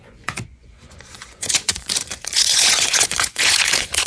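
Foil wrapper of a trading card pack crinkling as it is handled and torn open, starting about one and a half seconds in after a near-quiet start with a couple of small clicks.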